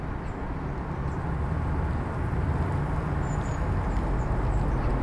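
Hot water poured in a thin stream from a stainless steel kettle onto ground coffee in a drip bag, a steady trickle over a low steady rumble.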